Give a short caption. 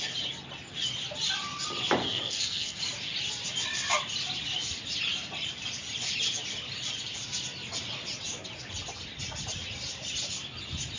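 Chicks and chickens in rooftop coops: a continuous chorus of high chick peeping, with occasional clucking.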